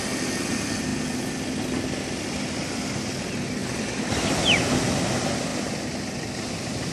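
A pickup truck's engine runs steadily at low speed, a low hum over a noisy haze, as it drags a sand-leveling rig across the beach. About halfway the engine gives way to an even wash of surf and wind, and a short falling whistle is the loudest moment.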